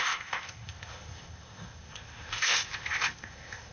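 A person chewing a candy-coated M&M, quiet scattered crunches with the loudest a short burst a little under three seconds in, over a faint steady low hum.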